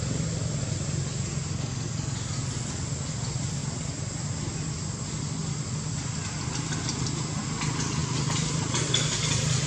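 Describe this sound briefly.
A motor running steadily at idle: an even low hum.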